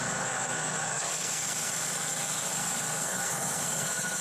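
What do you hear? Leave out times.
JF Berns Servo Auto Champ chamfering machine running with a steady motor whine while it chamfers an aluminum hex bar.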